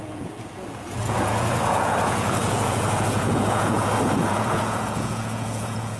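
Snowplow pickup truck pulling away from a snowbank: its engine comes up loudly about half a second in and runs steadily with a rushing noise over it, then fades near the end as the truck moves off.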